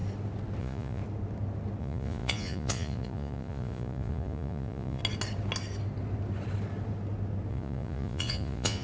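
Metal spoon clinking against a serving dish as kidney beans are scooped and spooned onto a salad: a light clink near the start, then three pairs of clinks about three seconds apart.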